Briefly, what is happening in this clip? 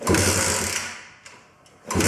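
80cc four-stroke pocket bike engine being kick-started.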